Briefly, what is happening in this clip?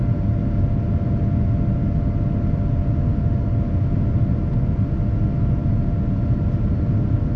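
Steady cabin noise inside a Boeing 787-9 in flight: an even low rumble of engines and rushing air, with a few faint, steady whining tones above it.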